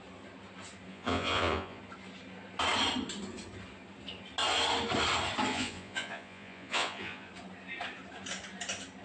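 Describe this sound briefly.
Steel utensils and dishes clattering against each other and a stainless steel sink as they are washed, with several sharp knocks.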